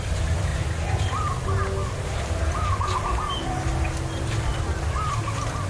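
A bird calling in several short runs of quick repeated notes, over a steady low rumble.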